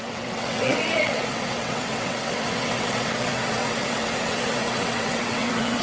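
A steady rushing noise with a constant low hum, like a running motor or fan, unchanged throughout.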